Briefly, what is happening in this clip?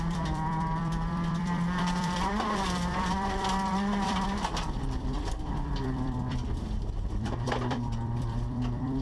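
Rally car engine heard from inside the stripped cabin at stage speed.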